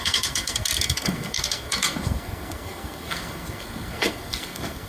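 Metal-framed glass entrance door being opened: a quick run of sharp metallic clicks and rattles from its handle and latch for about two seconds, then a single click a few seconds later.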